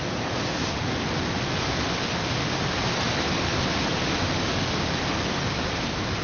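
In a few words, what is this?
wind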